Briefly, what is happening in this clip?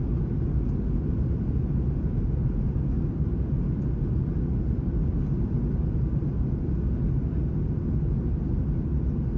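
Boeing 737 MAX 9 in flight: a steady, unbroken low rumble of engines and rushing air.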